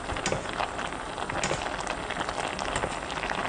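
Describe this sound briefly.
Kitchen cooking sounds: a wooden spoon stirring a pot of boiling liquid, a few spoon clicks and a short pour in a quieter stretch.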